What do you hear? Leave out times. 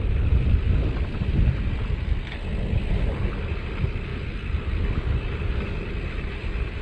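A bicycle rolling along a concrete path: a steady low rumble of the tyres and wind on the microphone, with frequent small rattles and clicks from the bike.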